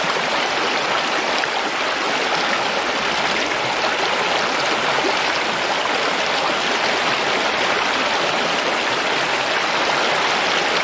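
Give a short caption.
Shallow mountain stream rushing and splashing over rocks in small cascades, a steady, dense water noise.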